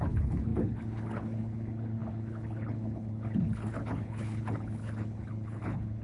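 Small waves slapping and lapping against a small sailboat's hull, with wind on the microphone, over a steady low hum. A short thump comes about three and a half seconds in.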